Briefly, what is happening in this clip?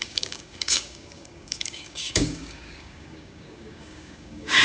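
A plastic water bottle being handled and crinkled, with scattered light clicks and taps.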